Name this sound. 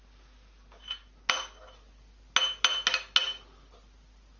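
hand file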